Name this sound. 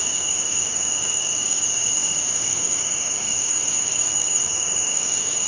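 owl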